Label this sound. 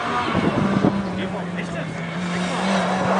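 rally car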